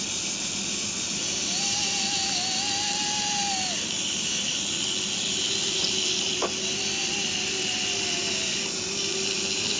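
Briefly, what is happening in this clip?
Tiny geared electric motors of a micro-scale RC Liebherr 974 excavator model running in short bursts as it slews and works its boom, arm and bucket: a thin whine that rises and falls in pitch with each movement, several times, over a steady hiss.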